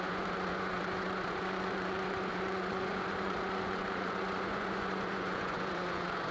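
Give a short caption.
Vintage West Bend two-stroke kart engine running hard, heard onboard the kart.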